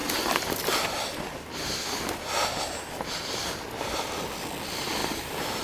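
A fat bike rolling over a snowy trail with a steady rumble and crunch, and the rider's heavy breathing in and out about once a second close to the microphone.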